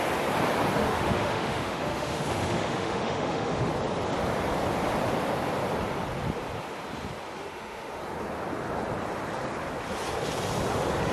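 Ocean surf breaking and washing up a sandy beach, a steady rush of water that eases a little about two-thirds of the way through, with wind buffeting the microphone.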